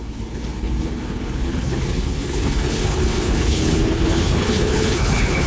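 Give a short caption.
Volkswagen Polo TDI turbodiesel engine accelerating hard, heard from inside the cabin, with the sound of its turbo spooling up. The engine note climbs in pitch and the whole sound grows steadily louder.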